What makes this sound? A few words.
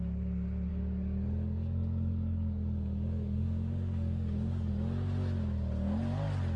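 UTV engine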